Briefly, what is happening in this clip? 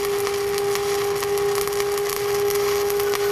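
Stick (SMAW) welding arc crackling steadily as an electrode runs a cap bead on steel plate, with a steady pitched hum underneath.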